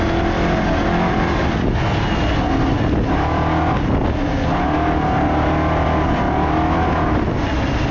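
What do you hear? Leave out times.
Race car engine running hard, its pitch rising and falling as it accelerates and eases off, over steady wind and road noise.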